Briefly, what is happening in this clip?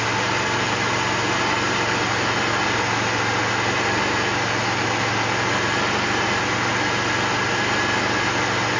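2002 Pontiac Grand Prix GT's 3800 Series II 3.8-litre V6 idling steadily just under 1000 rpm, heard from inside the cabin, with a low hum over a hiss.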